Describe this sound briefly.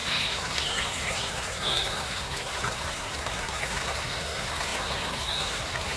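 Water pouring in a thin, steady stream from a small pipe into a miniature cement tank, fed by a battery-powered mini water pump.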